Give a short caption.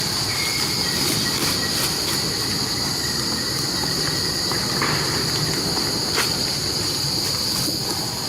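Insects droning steadily in a high, even tone, over faint outdoor background noise.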